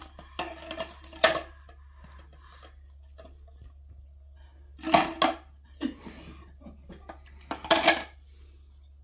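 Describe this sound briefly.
Hard plastic pieces of a baby's ring-stacking toy knocking and clattering together, in four short bunches of sharp clacks.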